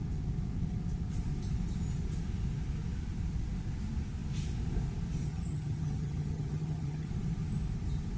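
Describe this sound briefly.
A steady low rumble throughout, with a faint steady high-pitched whine above it and a few faint clicks.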